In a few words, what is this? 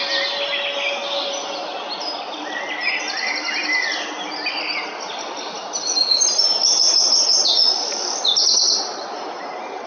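songbird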